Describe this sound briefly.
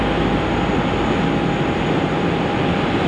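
Airliner jet engines running steadily at low power: a constant whine over a loud, even rush of noise.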